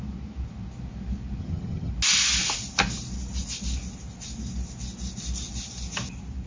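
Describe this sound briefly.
Sugar sprinkled over buttered bread cubes in a glass bowl.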